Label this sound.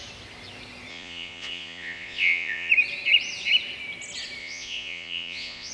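bird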